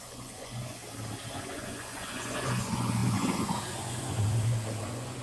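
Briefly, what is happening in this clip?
A diesel coach bus pulling away and driving past with a low engine hum.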